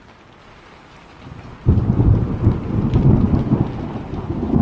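Steady light rain, then about one and a half seconds in thunder breaks suddenly and loudly and keeps rumbling in uneven peaks over the rain.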